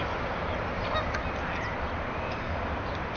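Waterfowl honking now and then over a steady low rumble and hiss.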